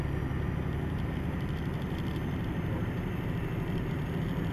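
Semi truck's diesel engine and road noise heard from inside the cab while driving at a steady speed: a constant low drone.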